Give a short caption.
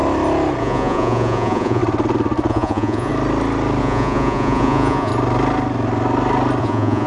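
Suzuki DRZ400's single-cylinder four-stroke engine running while the bike is ridden along a dirt trail, its pitch rising and falling with the throttle.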